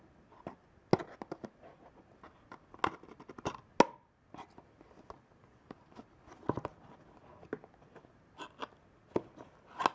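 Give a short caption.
Fingers handling a small cardboard box: irregular sharp scratches and taps as a fingernail picks at its edges.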